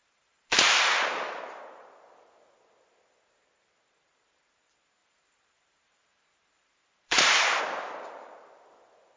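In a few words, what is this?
rifle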